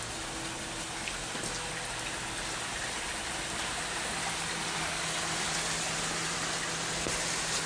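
Steady rain falling on pavement and roofs, an even hiss with scattered drop ticks. A single sharp knock about seven seconds in, and a faint steady low hum underneath.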